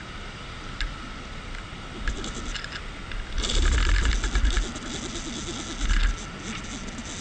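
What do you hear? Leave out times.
Sound picked up by an underwater camera in murky lake water: a steady hiss, broken by a few sharp clicks.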